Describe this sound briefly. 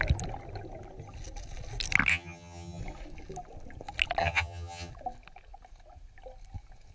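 River water heard underwater: a muffled, continuous gurgling rush, broken by a few brief sharper bursts.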